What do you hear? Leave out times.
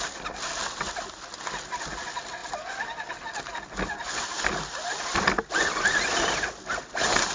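Redcat Gen7 RC crawler's electric motor and drivetrain whining.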